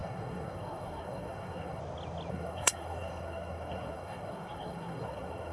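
A single sharp, crisp crack of a driver's clubface striking a teed-up golf ball, about two and a half seconds in.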